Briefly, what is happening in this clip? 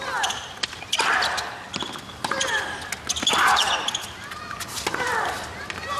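Tennis rallies on a hard court.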